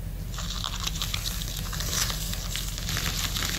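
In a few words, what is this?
rustling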